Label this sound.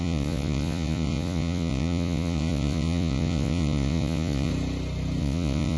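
generator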